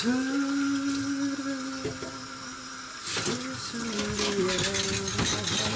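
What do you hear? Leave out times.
A man singing in long held notes while washing dishes under a running kitchen tap.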